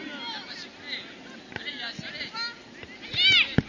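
Children's voices calling and shouting during play, with one loud shout about three and a half seconds in and a sharp thud just after it.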